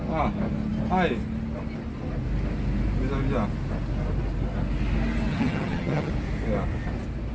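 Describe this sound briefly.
Inside the cab of a moving intercity coach: the engine and road noise run steadily.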